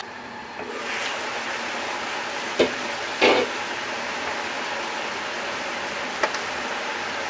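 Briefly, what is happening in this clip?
Vegetables sizzling as they are stir-fried in a hot wok, a steady frying hiss with a few sharp clicks.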